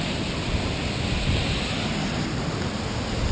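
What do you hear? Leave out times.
Girlevik waterfall's steady, even rushing roar, with no breaks.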